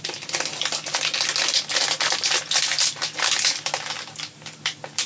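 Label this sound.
sweet wrapper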